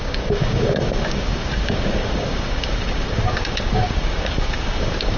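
Muffled underwater ambience heard through a camera housing: a steady low rumble with scattered faint clicks and a few louder knocks about half a second in.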